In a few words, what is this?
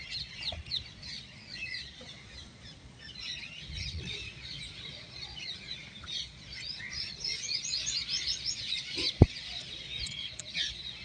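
birds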